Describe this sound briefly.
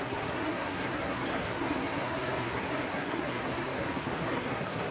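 John Deere 3020 tractor running steadily under load, driving a John Deere 9501 pull-type combine through its PTO as it threshes wheat: a constant engine drone blended with the combine's threshing and separating machinery.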